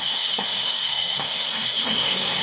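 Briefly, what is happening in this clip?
Large vertical band saw running, its blade cutting through small blocks of wood. A steady, high hiss that swells at times.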